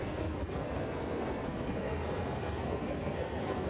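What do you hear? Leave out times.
Freight cars of a mixed freight train rolling past at close range: a steady noise of steel wheels running on the rails.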